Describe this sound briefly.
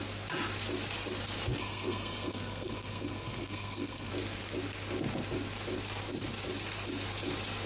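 Metal spoon scooping cooked fried rice out of a stainless steel pot and onto a plate: soft scraping with four sharp clicks of the spoon against the pot and plate, over a low steady hum.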